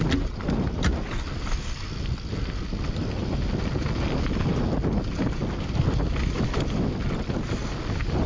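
Wind buffeting an action-camera microphone over the steady rumble of Commencal mountain bike tyres on a rough downhill trail, with sharp rattles from the bike about half a second and half a second in.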